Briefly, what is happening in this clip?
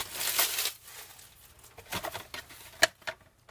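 Cellophane shrink wrap crinkling as it is crumpled off a cardboard trading-card box.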